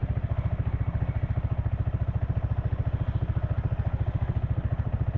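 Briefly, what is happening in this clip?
Yamaha XSR155's single-cylinder engine running on the move, recorded from a helmet mount.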